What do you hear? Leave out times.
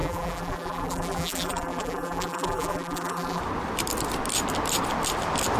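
Scattered small clicks and taps as a 7 mm socket driver turns the worm-drive hose clamp on the intake's rubber coupler, over a steady outdoor background noise.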